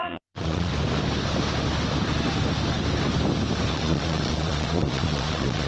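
Boat engine running steadily under strong wind noise on the microphone, with the rush of the sea. It begins abruptly about half a second in.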